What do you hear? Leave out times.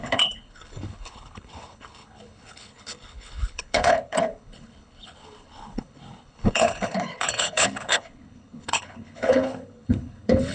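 Several short bursts of clinking and clattering, as of hard objects knocked together.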